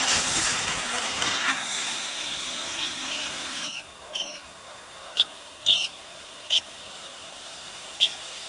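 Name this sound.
RC airplane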